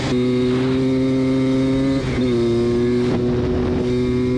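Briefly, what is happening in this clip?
Two-stroke ATV engines at full throttle in a drag race, heard from on board the Kawasaki Tecate 4 with the Yamaha Blaster running alongside. The engine note climbs and drops back in pitch at each of about five upshifts.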